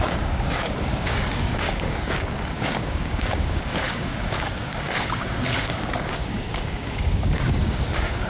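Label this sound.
footsteps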